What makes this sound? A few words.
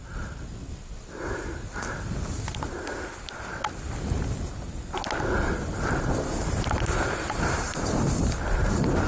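footsteps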